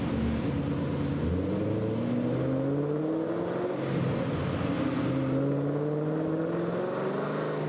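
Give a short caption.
2010 Camaro SS 6.2-litre V8 through prototype long-tube headers and exhaust, making a full-throttle run on a chassis dyno.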